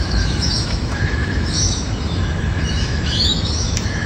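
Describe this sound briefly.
Birds chirping and twittering throughout, over a steady low background hum.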